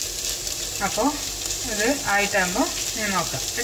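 Ivy gourd and sliced onion sizzling in a pan, stirred with a wooden spatula. From about a second in, a voice speaks in short phrases over the frying.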